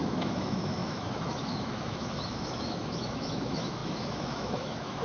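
Steady outdoor background rush with faint, high bird chirps and short whistles scattered through it.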